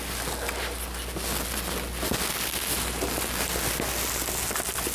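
A soft cushion cap being pressed and worked by hand onto the top of an aluminium dolly tube: rubbing and rustling of handling, with two sharp clicks, one a little over two seconds in and one at about four seconds.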